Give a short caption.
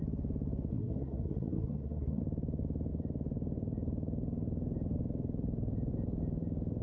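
A brief high whine of several steady tones.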